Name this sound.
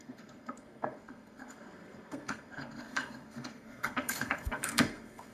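roller mechanism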